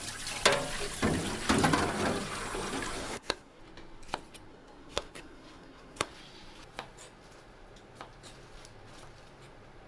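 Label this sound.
water tap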